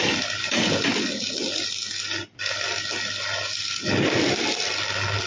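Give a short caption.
Electric arc welding on a truck's bumper mounting: a continuous crackling, sputtering hiss with irregular louder pops, over a steady low hum.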